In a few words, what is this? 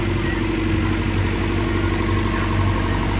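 tractor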